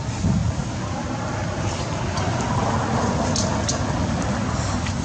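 Wind buffeting the microphone, a steady low rumble with a few faint clicks near the middle.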